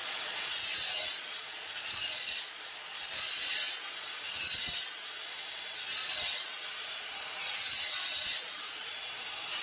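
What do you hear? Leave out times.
Angle grinder with an 80-grit sanding disc sanding the hollow of an ash bowl blank. A steady, slightly wavering motor whine runs under it.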